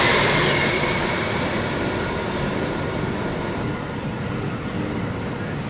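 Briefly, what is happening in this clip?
Montreal metro rubber-tyred train pulling out of the station.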